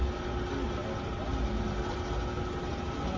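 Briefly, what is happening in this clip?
Steady low rumble with a constant mechanical hum, and faint voices in the background.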